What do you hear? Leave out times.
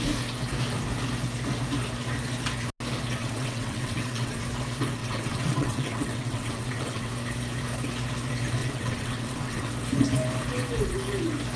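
Steady trickle and wash of circulating saltwater aquarium water, over a low, steady hum.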